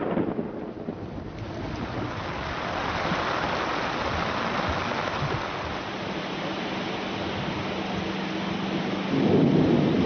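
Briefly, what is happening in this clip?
Steady heavy rain with rolling thunder.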